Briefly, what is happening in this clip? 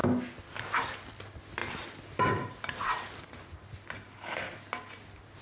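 Plastic dough scraper scraping sticky bread dough out of a stainless steel mixing bowl: a run of short scrapes and knocks.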